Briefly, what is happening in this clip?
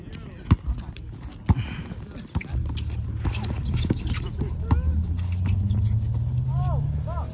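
Basketball bouncing on an outdoor asphalt court, with sharp separate thuds, among players' voices.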